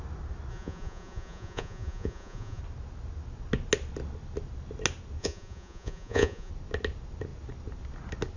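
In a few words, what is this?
lock pick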